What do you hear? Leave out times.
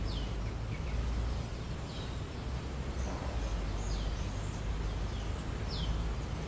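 Outdoor park ambience.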